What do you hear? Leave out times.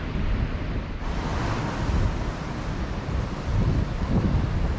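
Wind buffeting the camera's microphone: a steady low rumble with gusts.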